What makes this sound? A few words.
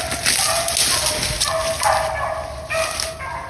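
hounds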